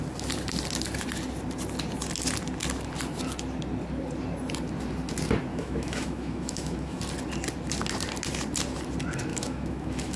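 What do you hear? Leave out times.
Plastic chocolate-bar wrappers crinkling and crackling as hands handle them and tear one open.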